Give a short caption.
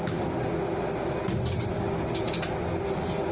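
Steady drone of a ship's machinery.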